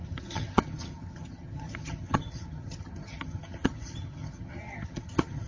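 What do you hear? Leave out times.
Tennis balls struck by a racket in a fed hitting drill.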